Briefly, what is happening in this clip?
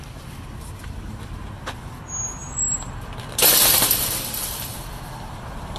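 Low street traffic hum.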